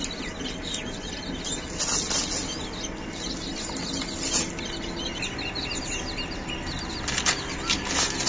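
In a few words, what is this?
chick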